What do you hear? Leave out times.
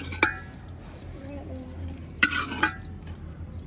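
Stainless-steel dishes and utensils clinking and knocking together, with a short metallic ring after each knock.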